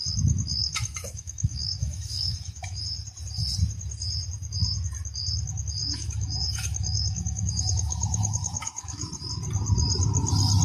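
Insects chirping: a high, fast-pulsing trill that runs without a break, with a slower repeated chirp about twice a second under it, over a low rumble. A few light clicks come through here and there.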